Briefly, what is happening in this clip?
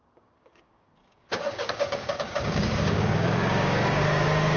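A 17 kW Honeywell standby generator's 992 cc engine starting from cold.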